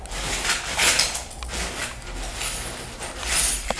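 Scraping and sliding of furniture parts being handled during cabinet assembly, in several swishing surges, with a couple of sharp clicks.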